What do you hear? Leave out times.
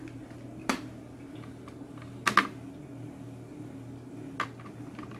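Sharp plastic clicks and handling knocks from a hand working a cable connector on the back of an opened LCD TV.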